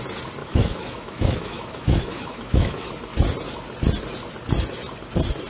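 Paper cup forming machine running, its mechanism thumping in a steady cycle of about three strokes every two seconds, with a short high hiss at each stroke.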